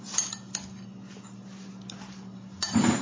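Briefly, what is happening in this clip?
Cutlery tapping and clinking against ceramic bowls during a meal: a few light clicks.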